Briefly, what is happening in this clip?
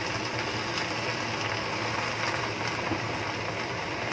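Garlic sizzling quietly in oil in a nonstick frying pan.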